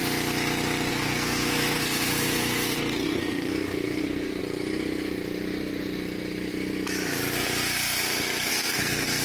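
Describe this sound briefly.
Gas-engine pressure washer running steadily, with the loud hiss of the water jet coming and going as the trigger is held for long stretches and released.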